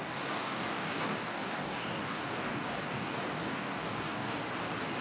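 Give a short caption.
Cinewhoop FPV drone (BetaFPV 95X V3) in flight, its propellers and motors making a steady rushing whir.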